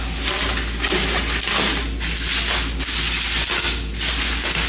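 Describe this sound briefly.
Packing material being handled while exhaust parts are unpacked.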